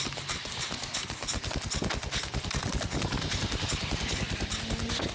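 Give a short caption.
Footsteps on a rocky trail: a dense, irregular run of crunching clicks and taps.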